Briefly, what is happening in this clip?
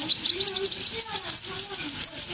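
Several hand-reared fledgling songbirds calling together in a rapid, overlapping run of short, high chirps, the begging calls of young birds that are hand-fed.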